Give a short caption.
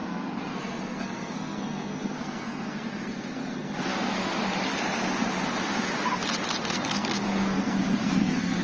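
Ferrari Roma's 3.9-litre twin-turbo V8 driving off and accelerating.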